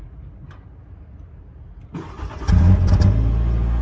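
2021 Nissan Sentra SV's 2.0-litre four-cylinder engine being started, heard at the exhaust tip. A knock comes at the very start. About two seconds in the starter cranks briefly, then the engine catches with a short flare of revs and settles into a steady idle.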